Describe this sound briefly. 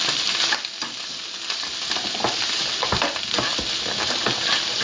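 Sliced onions and mushrooms sizzling in butter in a frying pan, a steady hiss, with repeated short scrapes and taps of the spatula against the pan as they are stirred.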